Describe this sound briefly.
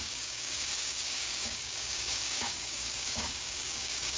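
Dried shredded squid in gochujang sauce sizzling over low heat in a nonstick wok as it is tossed with a spatula and chopsticks.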